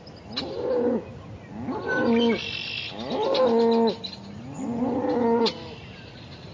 Nebraska, USA - End of the afternoon in a field, in Nebraska
Cows and bulls calling and mooing, bird singing, the end of the afternoon in the countryside... Recorded around a pound in the countryside of Nebraska (USA), at the end of the day. Sound recorded by a MS setup Schoeps CCM41+CCM8 Sound Devices 788T recorder with CL8 MS is encoded in STEREO Left-Right recorded in may 2013 in Nebraska, USA.
19 May 2013